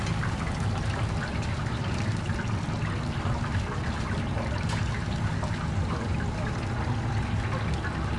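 Steady bubbling and crackling of a commercial deep fryer cooking chicken wings, over a constant low hum.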